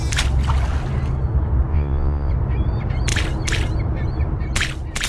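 Nature ambience with a steady low rumble and birds calling: short chirps around the middle, and a cluster of louder, harsher calls near the end.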